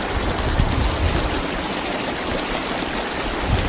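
Glacier meltwater stream running steadily over stones and gravel.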